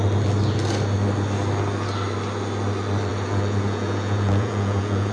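Induction cooktop running: a steady electrical hum with fan noise. About a second in, a light knock as a block of paraffin wax lands in the steel pan.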